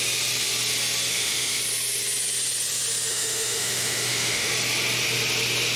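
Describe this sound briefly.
Echidna HS hydraulic diamond saw's large water-cooled blade cutting through a concrete barrier: a loud, steady grinding noise.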